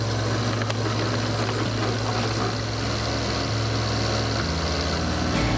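Mini excavator's diesel engine running steadily, its pitch shifting a few times in the last two seconds as the arm works the log grab.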